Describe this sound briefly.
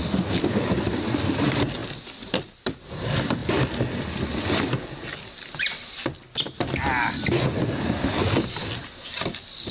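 Skateboard wheels rolling on a plywood bank ramp.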